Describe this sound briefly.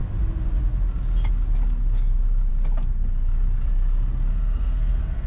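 Inside the cab of a moving Isuzu NLR light truck: the diesel engine running under way with road noise, its pitch shifting as speed changes, and a few sharp clicks.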